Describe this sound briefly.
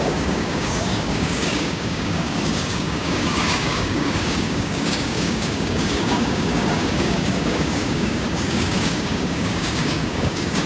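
Indian Railways covered bogie freight wagons (BCNAM/BCNM) running past close by at speed without stopping: a steady rumble of wheels on rail broken by frequent sharp clicks and clatter as the wheels cross rail joints.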